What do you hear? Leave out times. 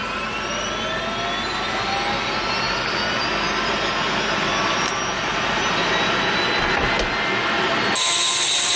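Helicopter turbine engine starting up.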